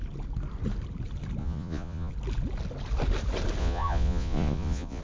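A hooked shark thrashing and splashing at the water's surface beside a boat hull as it is gaffed, the splashing getting louder from about halfway through.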